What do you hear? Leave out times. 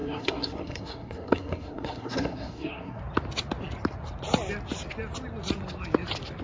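Tennis ball struck by rackets and bouncing on a hard court in a doubles rally.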